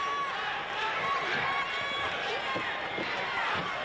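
Crowd of spectators shouting and yelling, many voices overlapping.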